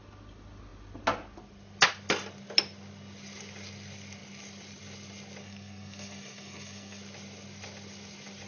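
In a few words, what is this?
frying food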